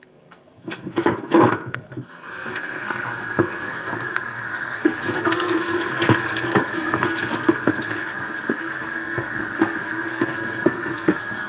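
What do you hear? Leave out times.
Kitchen tap running as water is flushed through a flexible aquarium canister hose in the sink.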